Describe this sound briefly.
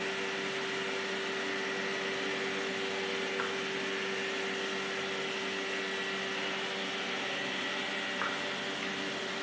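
Steady hum of tyre-workshop machinery, a motor-like drone with a few faint clicks.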